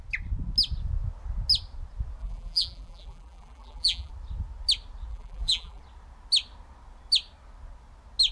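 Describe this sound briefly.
Finger whistling imitating a house sparrow.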